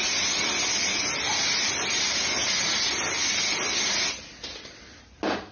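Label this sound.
spray can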